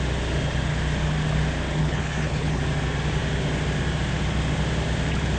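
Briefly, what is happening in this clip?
Light aircraft's piston engine and propeller droning steadily, heard inside the cockpit, with a wide rushing noise over the engine's low, even hum.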